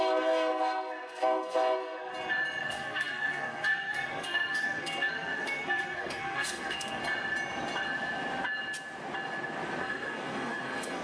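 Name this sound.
train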